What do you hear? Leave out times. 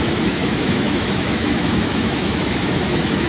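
Stream water rushing steadily over rocks, an even, unbroken rush.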